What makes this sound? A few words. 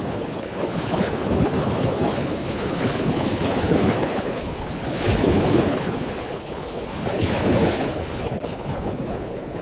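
wind noise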